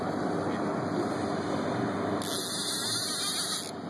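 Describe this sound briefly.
Steady noise of wind on the microphone and lake water around a boat, with a faint low hum.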